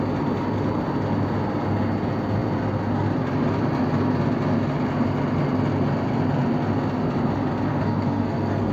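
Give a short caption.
Steady, even background hum and hiss of a room, unchanging, with no distinct events.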